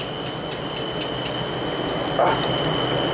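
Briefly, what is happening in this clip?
Night insects chirping in a fast, even, high-pitched pulsing trill that runs without a break, with a steady thin whine lower down.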